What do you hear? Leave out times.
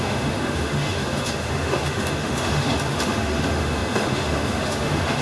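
Oil poured into a cast-iron appe (paniyaram) pan.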